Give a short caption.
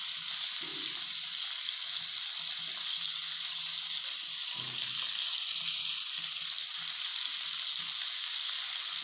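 Small dried fish sizzling steadily in hot oil in a frying pan.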